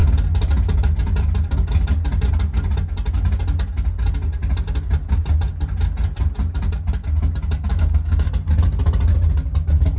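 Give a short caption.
Car engine idling loudly through opened electric exhaust cutouts: an uncorked exhaust with a rapid, rough stream of pulses.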